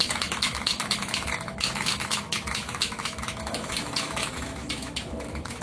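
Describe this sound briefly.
Aerosol can of Bosny clear spray paint sprayed in sweeping passes.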